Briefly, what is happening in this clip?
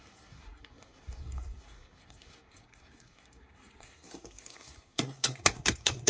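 Wet squelching and smacking of hands rubbing and kneading marinade into a raw bull leg.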